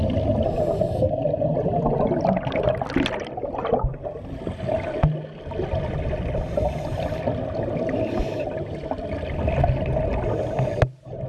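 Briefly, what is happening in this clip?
Underwater sound heard through a GoPro housing: the low, surging rumble of a scuba diver's exhaled regulator bubbles, over a steady hum, with a few short clicks.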